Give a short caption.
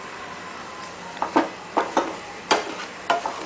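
Utensil knocking and scraping against a frying pan as spaghetti in pesto sauce is stirred.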